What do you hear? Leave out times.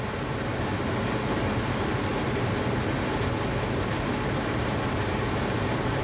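Two-stage gas furnace running in low stage: burner lit, with the inducer motor and circulating blower going together as a steady rushing with a low hum.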